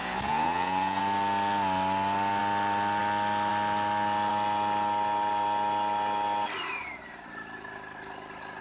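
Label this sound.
leaf blower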